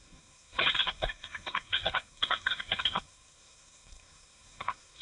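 Typing on a computer keyboard: a quick run of keystrokes lasting about two and a half seconds, a pause, then a few more keystrokes near the end.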